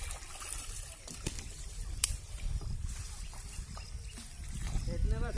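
Pond water sloshing and splashing as men wade and drag a seine net through it. A low rumble lies underneath, with a few sharp clicks.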